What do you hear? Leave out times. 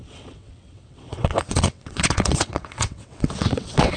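Handling noise: rustling and crinkling of a plastic trading-card binder and the phone held over it.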